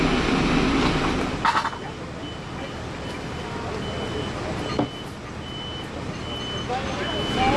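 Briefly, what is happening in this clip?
Heavy truck diesel engine running steadily at close range, with a few light clicks as a chain is handled.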